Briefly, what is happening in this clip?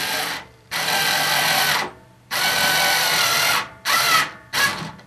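Cordless drill driving screws into a wooden antenna boom.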